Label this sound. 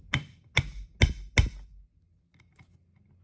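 hammer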